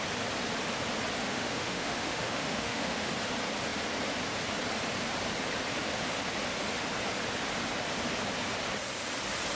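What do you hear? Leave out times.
Small waterfall and stream cascading over rocks, a steady rush of water.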